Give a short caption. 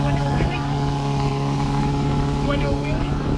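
Sportbike engines running steadily.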